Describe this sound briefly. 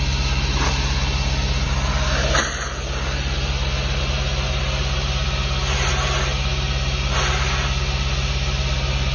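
An engine idling steadily, a constant low drone.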